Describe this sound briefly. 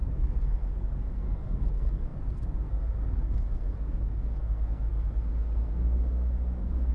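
Mercedes-Benz 190D 2.5 Turbo's OM602 five-cylinder turbodiesel running under way as the car drives, heard from inside the cabin with low road rumble.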